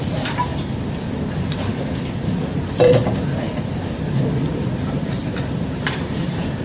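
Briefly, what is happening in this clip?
Whiteboard eraser wiping the board in quick rubbing strokes.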